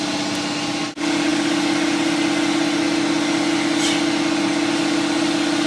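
Steady mechanical hum of a motor running, one unchanging pitch with overtones, briefly cutting out about a second in.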